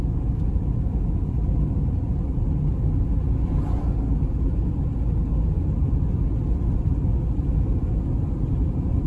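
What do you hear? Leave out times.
Car driving on a paved road, heard from inside the cabin.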